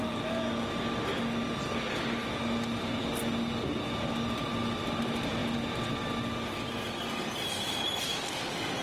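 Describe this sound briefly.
Plywood mill machinery running.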